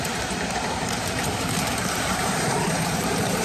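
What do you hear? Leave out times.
Model freight train running past on sectional plastic-roadbed track.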